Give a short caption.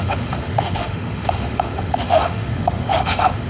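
Chef's knife chopping salami on a plastic cutting board.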